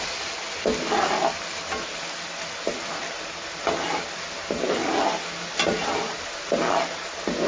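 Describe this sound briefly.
Masala paste of blended onion, garlic and ginger sizzling in hot oil in a frying pan, stirred with a slotted metal spatula that scrapes and taps against the pan at irregular intervals.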